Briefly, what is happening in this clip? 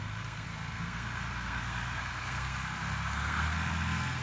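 John Deere tractor engine running as the tractor drives closer and passes, growing louder as it nears.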